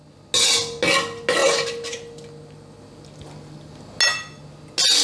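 Metal spoon scooping food out of a stone-coated wok and onto a ceramic plate: about five scrapes and clinks, one of them ringing out a little longer a few seconds in.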